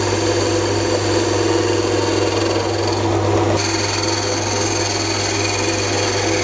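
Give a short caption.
A few faint clicks.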